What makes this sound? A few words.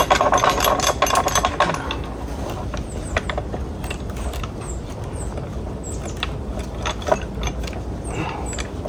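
ratchet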